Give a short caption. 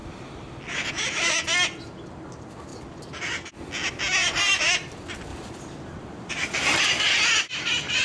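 A flock of red-masked parakeets squawking in harsh bursts of rapid, grating calls.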